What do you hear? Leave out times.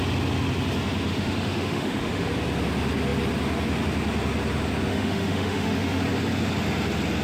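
SRT Hitachi diesel locomotive's engine running as it pulls a passenger train out past.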